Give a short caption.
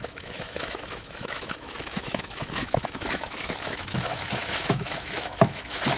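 Cardboard box packaging and a paper instruction leaflet being handled and unpacked: crinkling and rustling with a few sharp little knocks.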